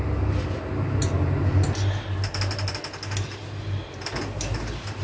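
Light clicks and taps of hands working fried eggplant halves in a pan, quickest about halfway through, over a low steady hum.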